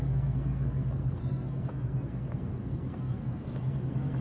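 Steady low machine hum under a hiss of room noise, with a few faint clicks.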